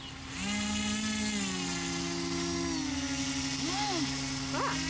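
Electric motors of two radio-controlled model boats whining at once. One holds a steady pitch while the other rises about half a second in, then drops in two steps as its throttle changes. A few short chirps sound near the end.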